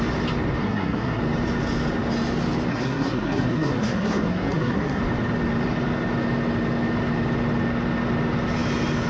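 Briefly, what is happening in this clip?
Farm tractor's diesel engine running steadily, heard from the operator's seat, with a steady hum.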